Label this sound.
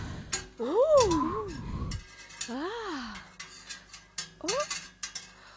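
cries and clinks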